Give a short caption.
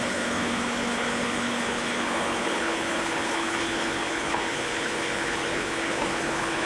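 A Makita jigsaw cuts steadily through an MDF board while a dust extractor draws the dust away through a hose clipped to the saw's extraction bracket.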